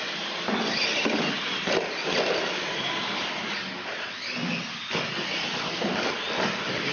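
Radio-controlled monster trucks racing across a concrete floor: a continuous whirring rush of motors, drivetrains and tyres that starts abruptly at the launch, with a few knocks along the way.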